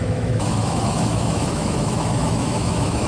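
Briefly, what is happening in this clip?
Loud, steady low mechanical drone with a faint steady tone over it, from a machine the recordist could not identify.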